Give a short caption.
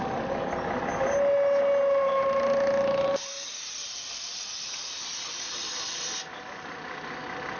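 Scania CN113CLL city bus coming to a stop.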